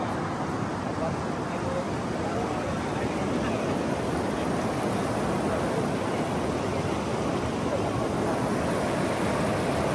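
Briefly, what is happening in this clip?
Rushing river water pouring over rocks in shallow rapids, a steady, even rush.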